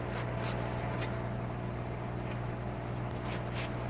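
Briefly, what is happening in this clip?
A steady low mechanical hum.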